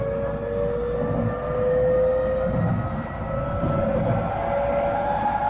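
Tsukuba Express TX-1000 series electric train heard from inside the car: its inverter-driven traction motors whine in several rising tones as the train accelerates, stepping up in pitch part-way through. The wheels rumble on the track beneath.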